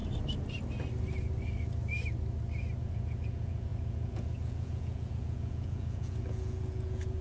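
A car's engine and road noise heard from inside the cabin: a steady low rumble with a faint steady hum above it, and a few faint short chirps about a half to two and a half seconds in.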